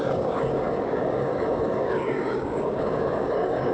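Handheld gas torch burning with a steady rushing hiss as its flame is played over a lacquered metal cap.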